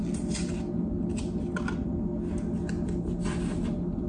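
Intermittent rustling and rubbing as things are handled, over a steady low hum.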